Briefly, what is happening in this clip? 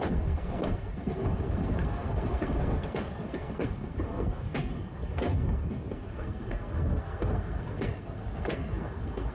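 Green first-generation diesel multiple unit rolling slowly past.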